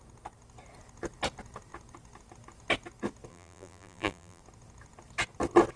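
A boy beatboxing softly: scattered mouth clicks, pops and puffs at an uneven pace, with a few louder pops near the end.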